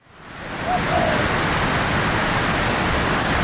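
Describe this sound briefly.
Steady rain sound from a nature-sounds background track.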